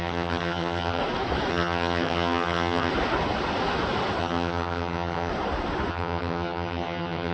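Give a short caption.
Sea surf breaking and washing up a sandy beach: a steady rushing wash of waves, with wind buffeting the microphone as a low rumble underneath.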